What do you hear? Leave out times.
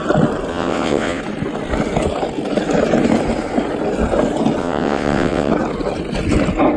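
Riding noise of a Giant Reign E+ electric mountain bike on a dirt trail: tyres rolling over earth and leaves, with the bike knocking and rattling over bumps.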